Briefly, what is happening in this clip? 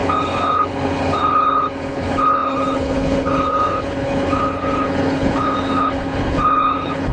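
John Deere 333G compact track loader's diesel engine running steadily.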